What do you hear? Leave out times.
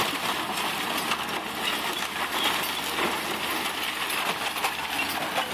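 Komatsu and Cat hydraulic excavators tearing down a timber-and-brick building: a continuous clatter and crunch of splintering wood, breaking brick and falling debris, many small knocks and clinks, over the low steady run of the diesel engines.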